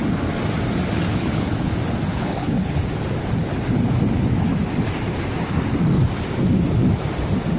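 Sea waves churning and washing close by, a steady rushing noise with irregular low rumbling from wind on the microphone.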